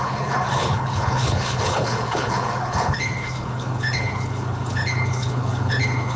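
A lemon being handled on a wooden cutting board and then squeezed by hand over a bowl: light knocks and handling noise over a steady low hum. From about halfway in, a short high chirp repeats about once a second.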